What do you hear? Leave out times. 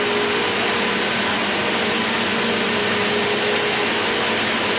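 Circular knitting machines (single jersey and rib) running together: a loud, steady mechanical din with a few steady humming tones.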